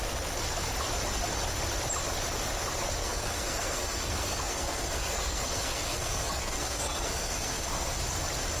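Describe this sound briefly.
Steady rushing and splashing of water cascading over rocks.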